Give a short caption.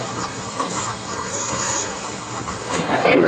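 Young lions play-fighting.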